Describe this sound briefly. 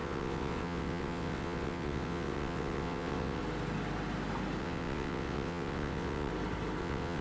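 Kubota DC-105X combine harvester's diesel engine running steadily while the machine crawls on its tracks.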